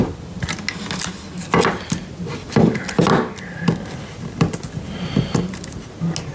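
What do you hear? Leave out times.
Handling noise: irregular sharp clicks and knocks as objects are picked up, moved and set down on a wooden tabletop.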